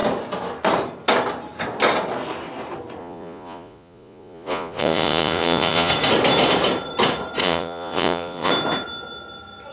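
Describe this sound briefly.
1966 Gottlieb Cross Town electromechanical pinball machine in play: flippers, bumpers and relays clacking and score reels stepping in bursts of rapid clatter, with its scoring bells ringing on after many of the bursts and quieter moments between.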